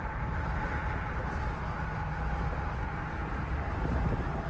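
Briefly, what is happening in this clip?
Car engines and road noise at highway speed, heard from inside a car.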